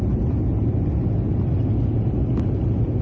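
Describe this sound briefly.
Airbus A350-900's Rolls-Royce Trent XWB engines and runway rumble heard from inside the cabin during the take-off roll, a loud, steady, heavy roar.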